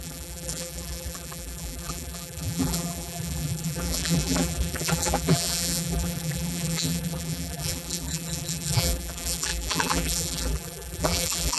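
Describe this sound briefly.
Metallic clicks and clinks of a socket ratchet and sprocket nuts as a new rear sprocket is bolted to a motorcycle's rear wheel hub.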